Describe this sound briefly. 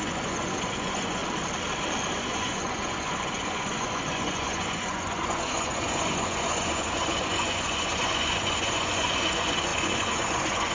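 Homemade belt-driven lathe running, its tool cutting a metal disc, a steady machine sound with cutting noise.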